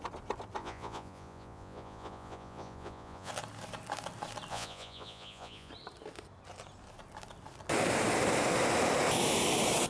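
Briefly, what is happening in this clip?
Alloy car wheel being scrubbed with a wheel brush: quick, rhythmic rubbing strokes over the wet, foamy rim.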